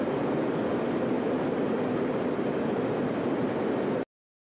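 Steady in-flight cabin noise aboard an RAF Voyager (Airbus A330 MRTT) tanker, a constant rushing drone of engines and airflow, which cuts off suddenly near the end.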